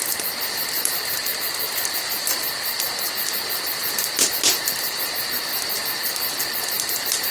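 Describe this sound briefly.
Night-time ambience: insects trill steadily throughout, with scattered sharp pops and clicks.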